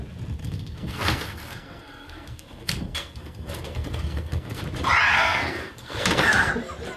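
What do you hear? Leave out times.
A Phillips screwdriver clicking and scraping as a man forces a stuck screw on a moulded case circuit breaker's trip unit.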